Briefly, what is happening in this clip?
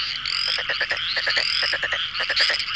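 A chorus of many frogs calling at once: a dense, steady trilling din overlaid with repeated short rising chirps and rapid pulsed croaks.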